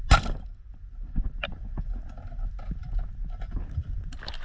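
Speargun fired underwater: one sharp crack about a third of a second in, as a pollack is speared, followed by scattered small knocks and clicks over a low water rumble. Splashing starts near the end.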